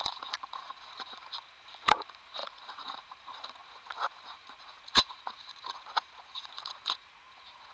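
Close handling noise of fingers working clear sticky tape and wires right against the microphone: crinkling, scraping and small clicks, with two sharp knocks about two and five seconds in.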